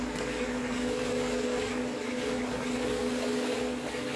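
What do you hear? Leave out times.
Conical dough rounder running, its motor and turning cone giving a steady hum with two constant tones over an even mechanical whirr.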